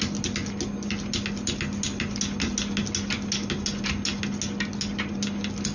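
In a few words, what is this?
clicks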